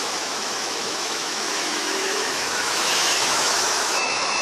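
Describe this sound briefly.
Airbus A320 jet engines at takeoff power as the airliners roll down a wet runway: a steady roar that swells and fades.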